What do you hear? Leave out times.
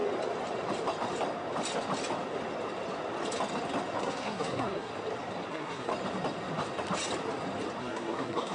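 Talyllyn Railway narrow-gauge train running, its wheels clicking over rail joints over a steady rumble.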